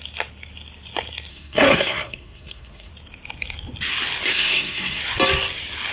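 Vegetables and freshly added cooked rice frying in a large kadai as a metal ladle stirs, knocks and scrapes against the pan. The sizzling is faint at first and becomes much louder about two-thirds of the way through as the rice is stirred into the hot pan.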